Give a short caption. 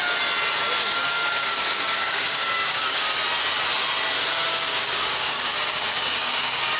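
Electric chainsaw cutting into a block of ice: a steady motor whine with the chain rasping through the ice, the pitch shifting as the saw bites.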